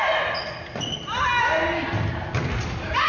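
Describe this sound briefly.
A volleyball rally in a gym.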